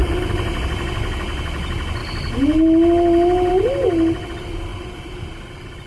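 A faint, low, drawn-out animal-like call. It rises at the start, holds its pitch, and gives a short wobble up and down just before it stops.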